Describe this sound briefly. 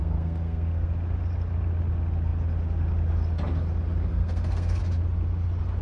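An engine running steadily with an even low drone. Several brief high hisses cut through it over its course.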